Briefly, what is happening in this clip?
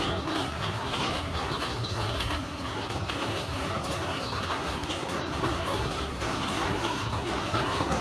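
Ducklings pecking and dabbling at grain on the floor of a plastic basin: a steady stream of many small bill taps, with occasional brief high peeps.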